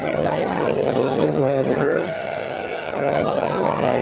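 One long bleat from a goat or sheep about two seconds in, lasting under a second, over people talking nearby.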